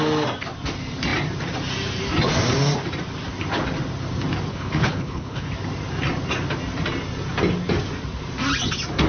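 Tyre-shop workshop noise: a steady mechanical hum with scattered clanks and knocks, and a short burst of hiss about two seconds in.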